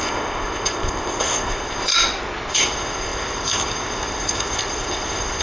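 A metal fork clinks and scrapes on a ceramic plate: a sharp ringing clink at the start, then two more about one and a half and two and a half seconds in. Between and after the clinks come close-miked eating sounds as grilled chicken is pulled apart by hand and chewed.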